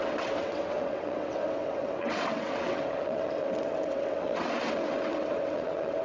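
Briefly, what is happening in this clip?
Kobelco tracked excavator running with a steady whine while its bucket breaks into a house's shingled wooden roof.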